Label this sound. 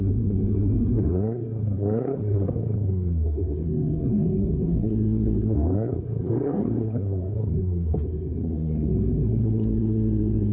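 car exhaust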